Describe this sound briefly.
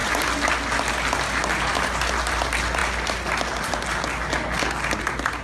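Audience applauding.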